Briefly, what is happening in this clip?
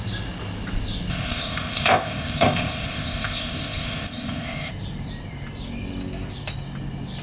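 Gas burner of an Ooni Karu 12 pizza oven running with a steady low rush, overlaid with scattered clinks and scrapes of a metal pizza peel against the oven as the pizza is turned.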